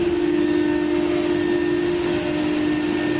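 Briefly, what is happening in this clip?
CNC router running while cutting wood: a steady spindle whine over the rushing noise of its dust extraction.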